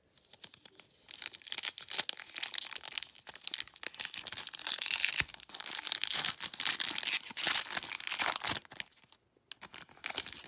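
Foil wrapper of a Panini Prizm football card pack crinkling and tearing as it is ripped open, a dense crackle lasting several seconds. It breaks off about nine and a half seconds in, followed by a shorter bit of rustling.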